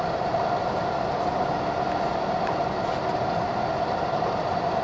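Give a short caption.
Inside the front of a Chizu Express HOT7000-series diesel railcar running at speed: a steady running drone of engine, transmission and wheels on the rails, with a strong constant hum and a few faint clicks.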